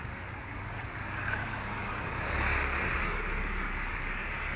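Road traffic: a vehicle engine running steadily with a low hum and tyre and road hiss, swelling to its loudest about two and a half seconds in, as a vehicle passes close by.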